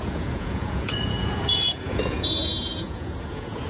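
Steady road traffic noise. About a second in there is a sharp click, followed by a few short, high-pitched beeping tones over the next two seconds.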